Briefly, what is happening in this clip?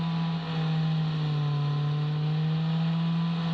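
A Suzuki Katana off-road 4x4's engine running hard and steadily.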